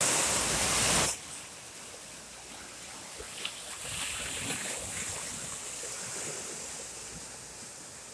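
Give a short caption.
Steady outdoor wash of water, like surf on a shore.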